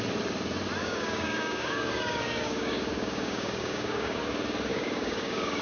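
An engine running steadily, with a few voices over it.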